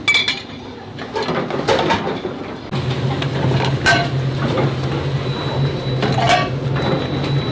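Stainless steel bowls and dishes clinking and clattering as they are handled and stacked into a dish rack at a sink. A steady low hum comes in about two and a half seconds in and runs on under the clinks.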